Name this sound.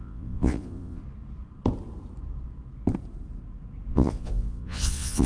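footsteps, door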